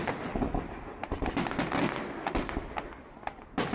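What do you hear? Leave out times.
Fireworks display: dense volleys of shell bursts and crackling bangs.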